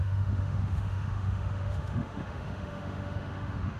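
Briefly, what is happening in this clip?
Caterpillar tracked excavator's diesel engine running steadily, with bricks crashing and clattering as a brick wall is knocked down.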